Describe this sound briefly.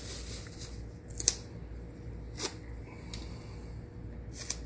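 Rustling and small sharp clicks of medical tape and gauze being handled over a bandaged knee, a scattered run of short sounds over a faint steady hum.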